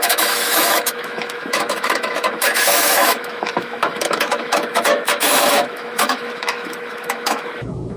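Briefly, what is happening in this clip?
Clicking, scraping and rubbing of tools and metal parts as a blower motor is worked out of a McQuay water source heat pump's blower housing.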